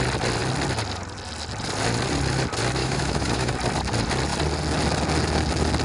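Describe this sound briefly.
Off-road vehicle driving slowly over a rough gravel track: the engine runs with its pitch rising and falling, over a steady crunching noise of tyres on stones.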